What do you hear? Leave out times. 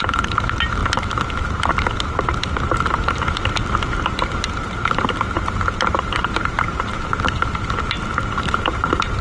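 Wind buffeting the microphone of a camera on a parasail harness in flight, with a steady high whistle and irregular crackling clicks all through.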